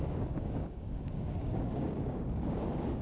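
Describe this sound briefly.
Wind buffeting a camera microphone while skiing or snowboarding downhill, a loud, steady low rumble, mixed with the slide of the filmer's skis or board over snow.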